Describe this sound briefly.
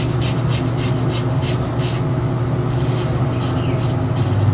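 Straight razor scraping lathered stubble off the cheek and jaw in runs of short strokes, with brief pauses between runs, over a steady low hum.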